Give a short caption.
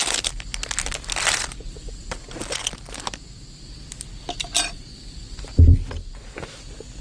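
Crinkling and rustling of a foil-lined food bag and packets being handled.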